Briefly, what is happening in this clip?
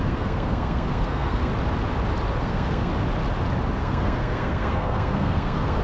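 Steady road and wind noise of a car driving at speed, an even rumble and rush with no change in pace.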